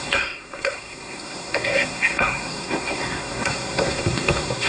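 Scattered light clicks and taps of small chainsaw parts being fitted together by hand as the carburetor and choke deflector go into the Homelite XP 1020 chassis. The clicks are sharp and separate, about a second apart.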